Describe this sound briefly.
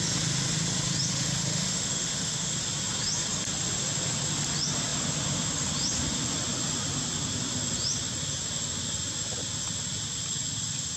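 A motor vehicle passing.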